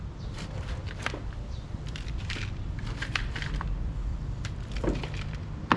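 Hand trowel scooping and tipping loose potting soil mixed with rice hulls into a plant pot: irregular gritty crunches and scrapes, with a sharper knock near the end. A steady low rumble runs underneath.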